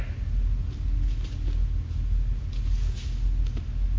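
A steady low rumble of room noise, with a few faint soft taps of bare feet stepping on foam training mats.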